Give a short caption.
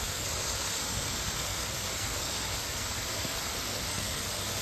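Water from an artificial waterfall pouring down a rock face, a loud steady rush.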